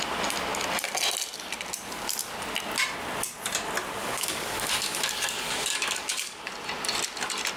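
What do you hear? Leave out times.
Repeated sharp clicks and knocks of small hard parts being handled and fitted at a router table, over steady background noise.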